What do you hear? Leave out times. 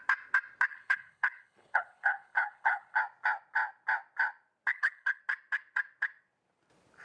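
Homemade latex-reed turkey mouth call (diaphragm call) imitating a hen's yelping: four runs of short two-toned yelps broken by brief pauses, the last run quicker.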